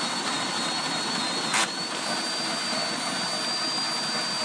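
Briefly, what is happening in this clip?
Bosch GSB 14.4 VE-2 cordless 14.4 V drill running a hole saw through the shed's timber wall: a steady motor whine with cutting noise.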